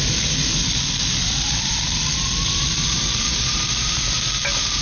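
Lamb kofta skewers sizzling steadily on hot gas-grill grates, over a low engine-like rumble whose faint drone slowly rises and then falls in pitch. Two light clicks near the end.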